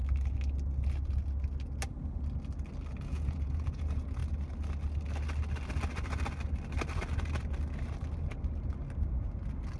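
Steady low rumble of a car cabin on the move, with a sharp click about two seconds in. Around five to seven seconds in, plastic wrap crinkles as it is picked and torn off a puzzle cube.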